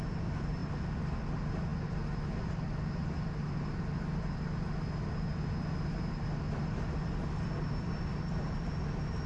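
Steady drone of a semi truck's diesel engine and tyre noise heard inside the cab at highway cruising speed, with a faint steady high whine above it.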